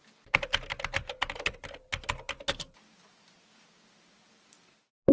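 Typing on a computer keyboard: a quick run of keystrokes lasting about two and a half seconds. Near the end a short, loud pitched blip sounds, a chat message notification.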